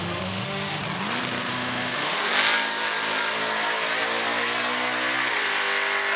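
1994 Ford Mustang GT's V8 launching hard off the drag strip start line, its pitch climbing through the gears with upshifts about two and a half and five and a half seconds in.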